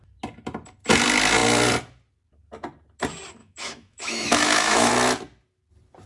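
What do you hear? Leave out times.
Cordless drill running in four short bursts, pre-drilling into wooden blocking between floor joists.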